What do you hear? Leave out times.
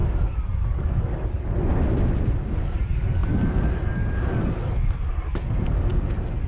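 Bicycle tyres rolling fast over the asphalt of a pumptrack, with wind buffeting the microphone.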